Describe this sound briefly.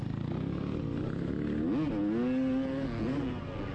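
Honda CR250 single-cylinder two-stroke motocross engine heard from on board under hard riding, revving up and down over and over as the throttle is worked and the gears change.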